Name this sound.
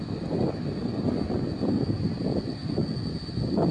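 train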